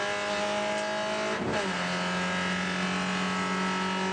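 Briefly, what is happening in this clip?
Fiat Seicento kit car's four-cylinder engine, heard from inside the cabin, driven hard through the gears.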